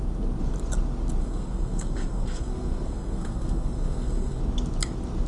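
Crunchy spicy cheddar taco shell being chewed and broken apart, with a few sharp crackles about a second in, around two seconds and near five seconds, over a steady low hum.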